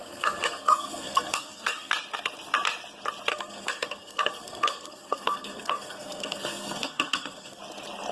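Wooden spatula knocking and scraping against a grinder jar and the rim of a metal cooking pot as thick ground nut-and-cream paste is scraped into a simmering korma: irregular sharp taps, a few a second, that stop near the end, over a faint simmering hiss.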